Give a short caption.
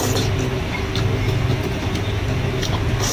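Noodles slurped and chewed several times, with a few sharp clicks of chopsticks against a bowl, over a steady low background hum.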